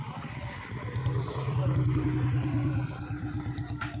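Motorcycle engine running under the rider, its firing pulses close to the microphone, getting louder about a second in as it pulls harder.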